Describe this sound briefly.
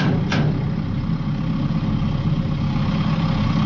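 Kubota M6060 tractor's diesel engine idling steadily.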